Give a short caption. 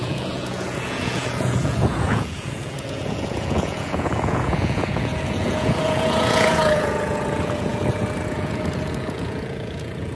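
Road and wind noise from riding along a road in an open vehicle.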